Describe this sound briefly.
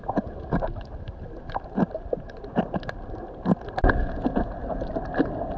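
Water splashing and gurgling, with many small irregular clicks.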